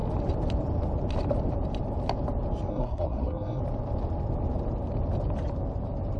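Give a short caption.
Golf cart driving along a paved road.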